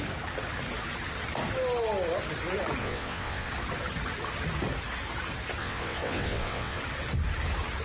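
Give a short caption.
Steady outdoor hiss with faint low voices, and a few dull thuds as a heavy log is rocked and tipped end over end on the ground.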